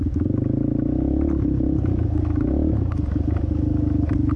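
Yamaha TT-R230's air-cooled four-stroke single-cylinder engine running under way, its revs wavering up and down in the middle as the throttle changes. Scattered short knocks and clatter sound over it.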